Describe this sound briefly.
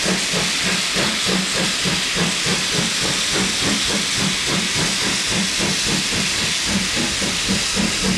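Steam locomotive working toward the listener: rapid, regular exhaust chuffs over a hiss of steam, growing steadily louder as it draws near.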